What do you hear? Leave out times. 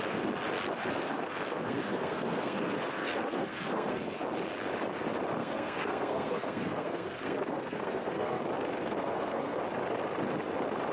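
Helicopter running on the ground, rotor turning and turbines at speed: a steady, loud rush of rotor and engine noise.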